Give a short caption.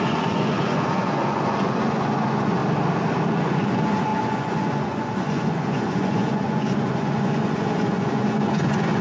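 Peterbilt semi truck cruising on the highway, heard inside the cab: a steady mix of diesel engine drone and road noise.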